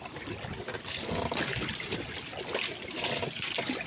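Oars of a small rowboat dipping and pulling through the water, with irregular splashes and water washing against the hull.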